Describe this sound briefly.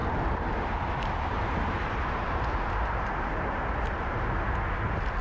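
Steady rush of wind and road rumble on a bicycle-mounted GoPro's microphone while a Brompton folding bike rides along a city street, with scattered light clicks and rattles.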